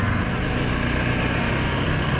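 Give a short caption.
Suzuki KingQuad 750's single-cylinder four-stroke engine running at trail-riding speed, its note dropping and picking up again a few times, with tyre and wind noise.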